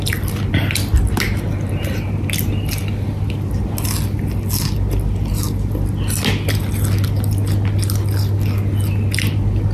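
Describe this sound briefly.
A person eating fried chicken and French fries close to the microphone: scattered bites, crunches and chewing clicks.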